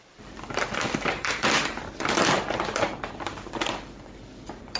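Crinkly bag of almond flour rustling as it is handled, in irregular bursts for about three and a half seconds, then one short sharp click near the end.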